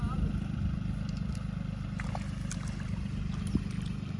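John Deere tractor's diesel engine running at a steady, even speed.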